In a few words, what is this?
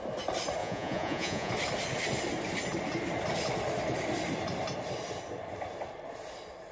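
train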